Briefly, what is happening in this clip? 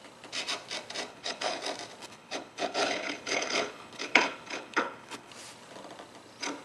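Marking gauge drawn along the edge of a wooden chair part, scratching as it scribes.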